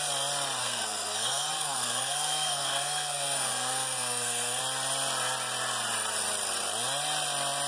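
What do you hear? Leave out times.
Chainsaw cutting lengthwise along a log to rip out a board, running at high speed.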